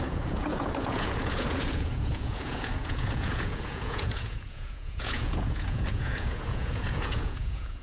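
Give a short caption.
Wind buffeting a bike-mounted action camera's microphone during a fast mountain-bike descent.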